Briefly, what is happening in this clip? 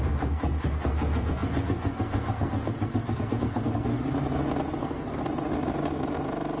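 Heavily modified 1500-wheel-horsepower diesel semi truck running hard.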